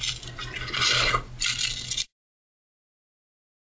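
Scissors cutting through parchment paper covered with painter's tape: faint snips in two short bouts. The sound cuts off to dead silence a little past halfway.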